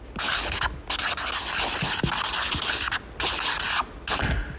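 Scratchy rubbing noise close to the microphone, in four bursts with short gaps between them, the longest running about two seconds.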